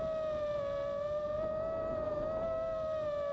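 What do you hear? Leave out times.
Brushless motors of a 285 mm FPV quadcopter whining steadily, heard from its onboard camera.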